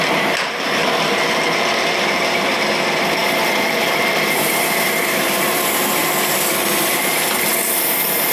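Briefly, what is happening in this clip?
Cam grinder's abrasive wheel grinding a lobe of an FE Ford solid roller camshaft under flowing coolant: a steady grinding hiss over the machine's hum.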